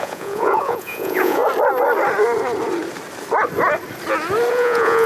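A harnessed team of Greenland sled dogs barking and yelping excitedly, several dogs at once, as they wait to set off. Near the end one dog gives a single long, slowly falling howl.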